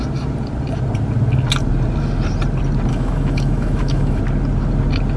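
A person chewing a mouthful of burger close to the microphone, with scattered small wet mouth clicks and one sharper click a little under two seconds in, over a steady low hum.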